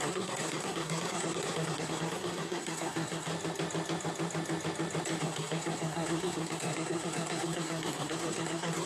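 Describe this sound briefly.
CNY E900 portable embroidery machine stitching a design: a rapid, steady needle rhythm over a motor hum, with scattered sharp ticks as the hoop carriage moves the fabric.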